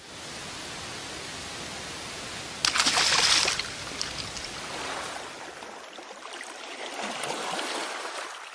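Rushing water, with a loud splash about two and a half seconds in and a second swell later, fading out near the end.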